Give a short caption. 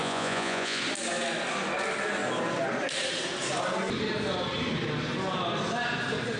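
Several people talking over one another, with a few sharp smacks now and then.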